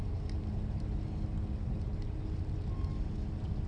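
Fishing boat's engine running steadily: a low rumble with a constant hum.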